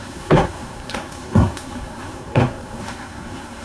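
Three sharp knocks about a second apart, with a fainter tap between the first two, over quiet room tone.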